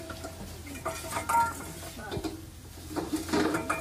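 Metal kitchenware clinking and clanking in three short bouts, each knock leaving a brief ringing tone, as things are handled on the floor.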